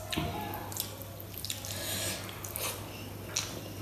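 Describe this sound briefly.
Close-miked eating sounds: fingers squishing rice and kadhi together on a steel plate, with wet chewing and lip smacks, as many short clicks.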